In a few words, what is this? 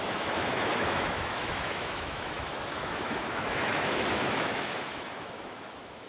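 ocean waves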